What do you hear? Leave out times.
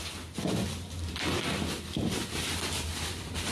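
Bubble wrap crinkling and rustling as it is sliced with a utility knife and pulled back, in irregular crackly bursts with a few sharp crackles.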